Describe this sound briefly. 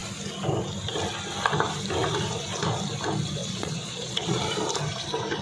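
Mutton and masala frying in oil in a metal pot, sizzling steadily, with a wooden spoon stirring and scraping through the meat. This is the bhuna stage, where the meat is browned in oil on a low flame.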